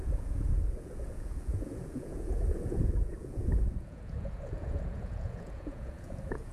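Muffled underwater rumble and water movement picked up by a camera in a waterproof housing while snorkeling, swelling and fading in uneven surges, with a faint click near the end.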